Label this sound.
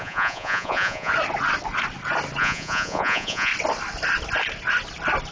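duckling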